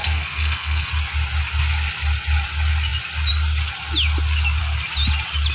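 Sonalika DI-50 RX tractor's diesel engine running steadily at a distance while it tills the field, a low hum with a hiss of working noise over it. A few short high bird chirps come in over it in the second half.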